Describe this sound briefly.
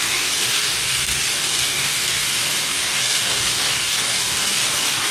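Two Bachmann N-scale train sets running on Kato track.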